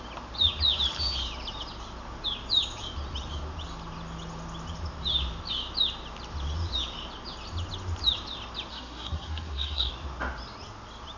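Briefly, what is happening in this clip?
Small songbirds calling with many short, high chirps, often in quick runs, over a low background rumble.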